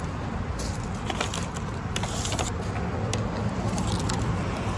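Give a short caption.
Steady low rumble of road traffic.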